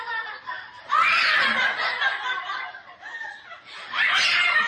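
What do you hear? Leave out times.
Young children laughing and shrieking excitedly.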